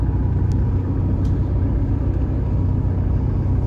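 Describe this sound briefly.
Car engine running at low speed, a steady low rumble heard from inside the cabin.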